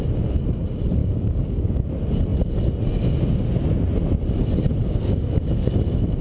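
Wind rushing over the microphone of a paraglider pilot's camera in flight: a loud, steady low rumble that buffets without letting up.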